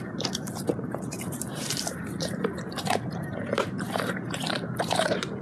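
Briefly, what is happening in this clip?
Dog chewing a raw turkey neck, the bone crunching in irregular sharp cracks.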